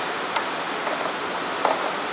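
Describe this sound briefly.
Scattered light clicks and taps of hand tools being handled on a snowmobile engine, about eight of them at uneven spacing, over a steady low hiss.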